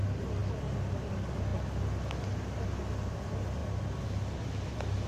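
Passenger ferry's engine running steadily with a low, throbbing drone, over the rush of the wake water and wind.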